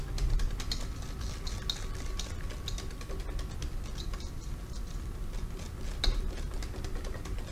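Wire balloon whisk beating thick crêpe batter in a stainless steel bowl: a steady run of light clicks and taps as the wires strike the bowl, with the wet slap of the batter.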